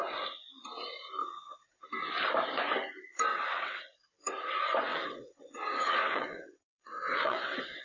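Chicken pieces sizzling in hot oil in a metal wok as they are stirred and turned with a spatula, browned in oil alone before any water goes in. It comes as a run of hissing sizzle-and-scrape strokes about a second long each, with short breaks between, and a few faint clinks of the spatula.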